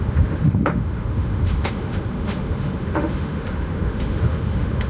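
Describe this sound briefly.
Scattered light knocks and clicks as a whetstone and a tin can of honing oil are handled and set down on a wooden workbench, over a steady low background hum.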